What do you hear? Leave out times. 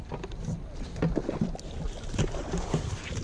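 Close handling and movement noise: chest waders rubbing and rustling against the camera, with feet crunching through dry grass and twigs while stepping down a bank. Irregular crackles and knocks run over a low rumble.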